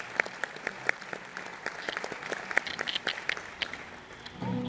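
Audience applauding, the claps thinning out. About four and a half seconds in, the ensemble starts playing, a violin among the instruments.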